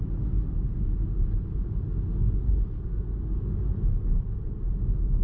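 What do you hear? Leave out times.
A 2021 MINI Cooper S E ALL4 Countryman plug-in hybrid driving along: a steady, low rumble of tyre and road noise.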